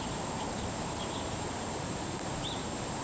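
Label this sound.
outdoor ambience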